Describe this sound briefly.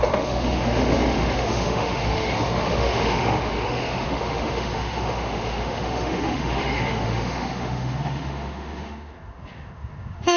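A standing Merchant Navy class steam locomotive with a steady hiss of steam and a low hum.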